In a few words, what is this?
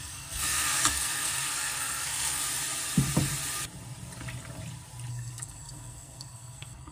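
frying meat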